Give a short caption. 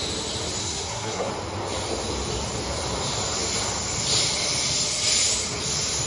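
Metro train running past along an underground station platform: a steady low rumble of wheels on rail.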